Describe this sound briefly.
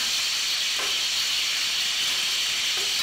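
Whole cencaru (torpedo scad) frying in hot oil in a pan: a loud, steady sizzle.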